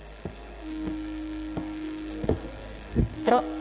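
Sharp wooden knocks, about one every 0.7 s and growing louder, typical of a wayang kulit dalang's cempala striking the puppet chest, over a steady low hum.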